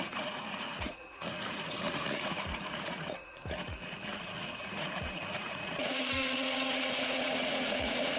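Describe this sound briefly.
Immersion blender running in a plastic beaker, puréeing blueberries.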